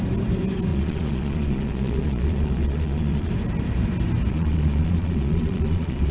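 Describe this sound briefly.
Low, steady rumble of train-platform ambience.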